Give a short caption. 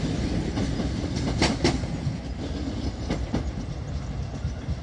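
ZSSK class 660 electric multiple unit passing by, its wheels clacking over rail joints and points in a string of sharp clicks.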